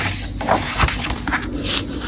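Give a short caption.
Paper rustling and sliding as the pages of a handmade junk journal are handled and turned, with several brief sharp flicks of paper.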